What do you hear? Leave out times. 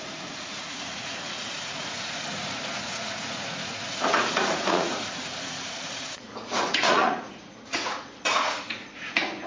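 Metal ladle scraping and clanking in a steel kadhai as chicken curry is stirred, over a steady frying sizzle. Later come a series of separate metal clinks as the curry is spooned into a bowl.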